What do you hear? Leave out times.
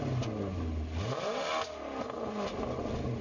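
Car engine revved while parked, heard at its twin exhaust tips.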